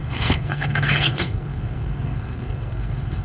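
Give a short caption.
Glossy laminated tarot cards being dealt one at a time onto a wooden shelf: a few short swishes and soft taps as cards slide off the deck and land.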